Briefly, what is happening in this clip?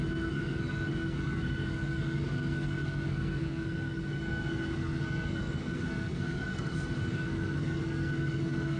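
Boeing 737-800's CFM56-7B jet engines heard from inside the cabin at low taxi power: a steady rumble with an even whine and hum of fixed pitch, neither rising nor falling.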